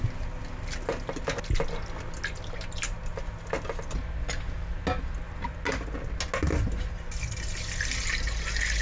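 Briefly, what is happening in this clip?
Water sloshing in a stainless steel bowl in a kitchen sink as gamtae seaweed is washed with coarse salt to draw out its mud.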